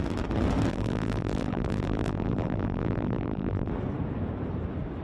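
Controlled demolition blast of the Morandi bridge's pylons, about 550 kg of explosive charges: a sudden loud onset with a rapid string of sharp cracks over the first two seconds, merging into a long deep rumble that slowly fades.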